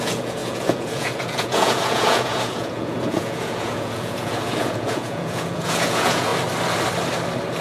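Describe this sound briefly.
Low steady room noise with faint, indistinct voices in the background.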